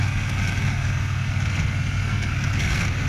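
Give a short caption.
Cruiser motorcycle engine running steadily at highway cruising speed, a constant low drone, with wind rushing over the microphone.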